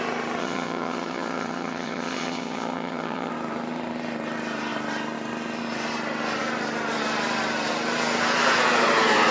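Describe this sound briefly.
RC Panther model jet flying overhead.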